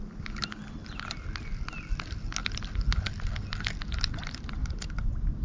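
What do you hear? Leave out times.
Irregular clicks and rattles of fishing tackle being handled.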